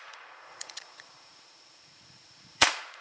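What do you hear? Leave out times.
Harrington & Richardson 622 .22 rimfire revolver fired single action.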